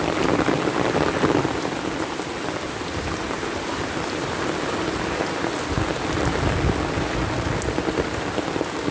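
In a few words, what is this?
rain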